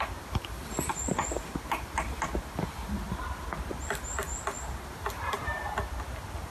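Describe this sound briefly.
Woodpecker pecking at a tree: irregular, sharp taps scattered throughout, not a drumming roll.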